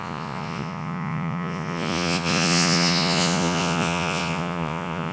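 Airbus A350-900's Rolls-Royce Trent XWB turbofan engines running as the airliner rolls along the runway: a steady low hum under a hissing whine that swells about two and a half seconds in and fades again before the end.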